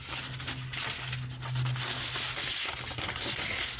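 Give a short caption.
Paper sheets rustling and crinkling as they are handled, with many small clicks, over a steady low hum.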